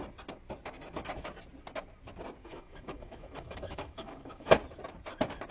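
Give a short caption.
Steel cover plate being fitted back over a steel almirah's door-lock mechanism: a screwdriver scraping and clicking against the sheet metal in an irregular run of small knocks.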